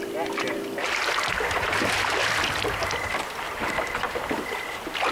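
A hooked smallmouth bass splashing and thrashing at the surface beside the boat, the splashing starting about a second in, with a low steady hum before it.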